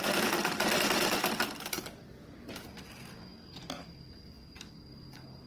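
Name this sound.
sewing machine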